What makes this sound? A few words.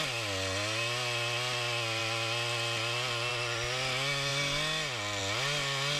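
chainsaw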